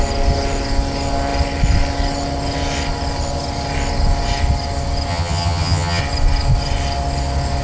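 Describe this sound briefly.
Powered hang glider's engine and propeller droning steadily overhead, with uneven wind rumble on the microphone.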